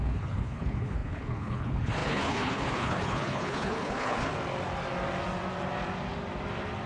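Two drag-racing pickup trucks rumbling at the starting line, then about two seconds in launching at full throttle together, the engines suddenly much louder and rising in pitch as they pull away down the strip.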